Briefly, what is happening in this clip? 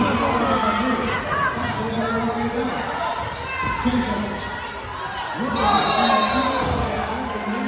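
A basketball bouncing on a hardwood gym floor during live play, with spectators and players talking and calling out throughout, all echoing in a large gym.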